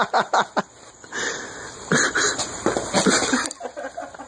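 A man coughing and sputtering in a quick run of about six short fits, then another bout about two seconds in, as Diet Coke foams up from the Mentos held in his mouth.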